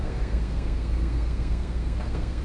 Fugang Station, Taoyuan County - platform
waiting in the platform, Sony PCM D50+ Soundman OKM II
Taoyuan County, Taiwan, 14 August 2013